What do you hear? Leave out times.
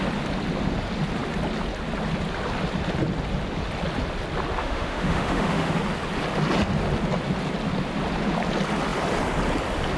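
Sea waves washing and breaking over shoreline rocks.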